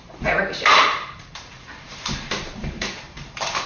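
A short, sharp burst about a second in, the loudest sound, then faint rubbing and tapping as a paper cup and a balloon are handled.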